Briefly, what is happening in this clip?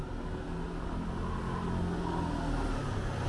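A car drives past close by.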